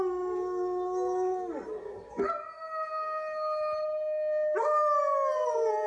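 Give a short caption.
German shepherd puppy howling along with another German shepherd's howl from a TV: a run of long howls that mostly slide down in pitch, each new one starting high, with the two dogs' howls overlapping.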